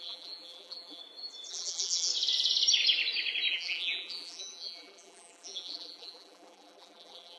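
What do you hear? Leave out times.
Birdsong.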